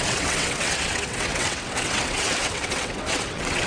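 Thin plastic wrapping crinkling and crackling as a lens is pulled out of it by hand, in dense irregular crackles.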